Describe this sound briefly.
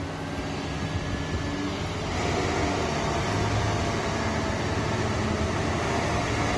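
Cat 320D FM forestry excavator's diesel engine running steadily under working load. Hydraulic whine comes and goes in held tones and short rising glides as the boom and Waratah processor head are moved and the upper house slews.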